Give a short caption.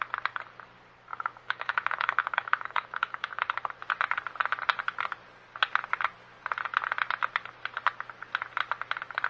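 Typing on a TX66 custom mechanical keyboard with lubed switches.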